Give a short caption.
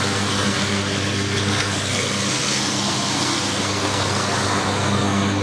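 Craftsman Z6000 zero-turn mower's 22-horsepower engine running steadily as the mower drives over grass.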